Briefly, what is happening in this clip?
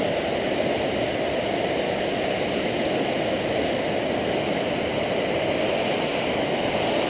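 Steady rush of river water flowing over rocks.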